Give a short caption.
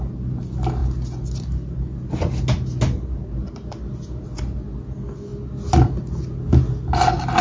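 Small plastic clicks and knocks as foam-tyred plastic wheels are pressed onto the axle shafts of a small gearbox motor and handled.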